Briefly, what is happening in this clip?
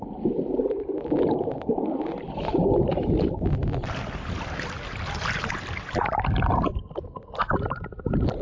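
Sea water splashing and gurgling around a camera that is dunked under the surface and brought back up in small waves. The underwater stretches sound muffled.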